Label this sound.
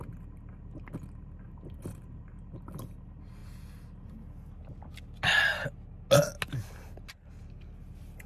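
swallowing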